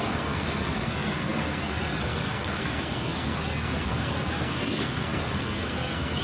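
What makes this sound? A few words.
machine hum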